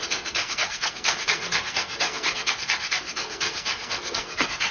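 A lemon being zested on a metal rasp grater: quick, even scraping strokes, several a second.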